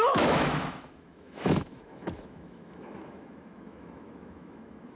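Two loud handgun shots: the first right at the start rings out for most of a second, the second is a sharper crack a little under two seconds in. A fainter knock follows, then a low steady room hum.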